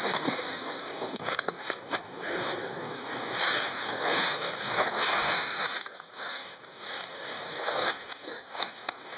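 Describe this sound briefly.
Dry grass or reed stems rustling and crackling as someone pushes through them, with many short clicks and scrapes. Several brief quieter pauses.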